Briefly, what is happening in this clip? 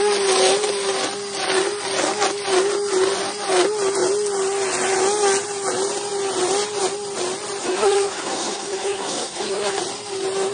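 Battery-powered electric string trimmer running with a steady high whine, its line whipping and cutting grass with a crackling rasp.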